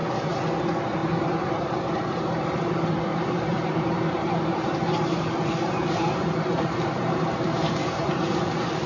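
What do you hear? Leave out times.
Rice noodles sizzling on a hot flat iron griddle while metal spatulas scrape and tap across it, over a steady machine hum.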